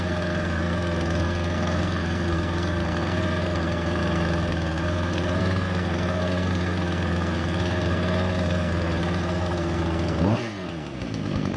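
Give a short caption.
Two-stroke Husqvarna chainsaw started with a few short pulls on the starter cord.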